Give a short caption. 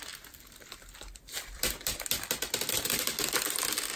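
Hands kneading, squeezing and stretching thick crunchy slime packed with foam beads: an irregular stream of crackles and crunches from the beads, with squishy pops and a few soft thuds.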